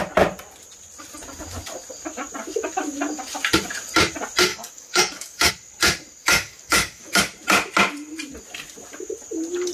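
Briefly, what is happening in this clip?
Chopping.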